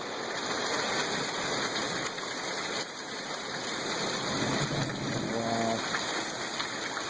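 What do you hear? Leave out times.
Heavy rain falling steadily on trees and a wet wooden deck.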